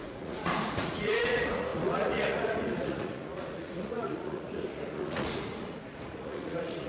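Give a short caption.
Boxing gloves landing punches in a bout.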